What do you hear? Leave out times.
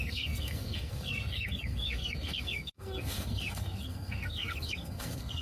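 Chickens calling.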